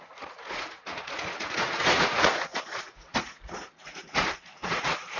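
Brown paper bag crumpling and tearing as a child punches and rips his way out of it: a dense run of crackling paper broken by sharp rips.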